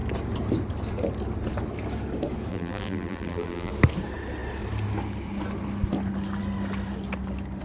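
Steady low hum of a fishing boat with wind on the microphone, and a single sharp knock about three and a half seconds in as the front deck hatch lid is handled.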